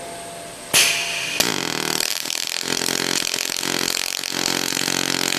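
Pulsed MIG welding arc on stainless steel, running 308 stainless wire under argon with 2% CO2. A short hiss comes first, then the arc strikes with a sharp crack about one and a half seconds in and runs as a steady crackling buzz for about four seconds before it stops.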